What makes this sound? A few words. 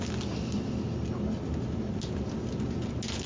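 plastic bag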